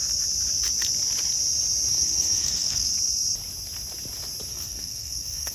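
Steady, high-pitched chorus of forest insects that drops in loudness about halfway through as part of it stops. Faint light scrapes and rustles of a knife trimming a mushroom stem and hands in dry leaf litter.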